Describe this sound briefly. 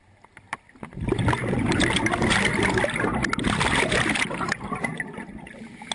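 Scuba diver's breathing through a regulator.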